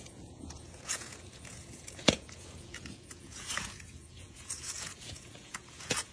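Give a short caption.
A plastic fork stirring and scraping a thick wet patching paste in a plastic food tub, with scattered sharp clicks where the fork knocks against the tub.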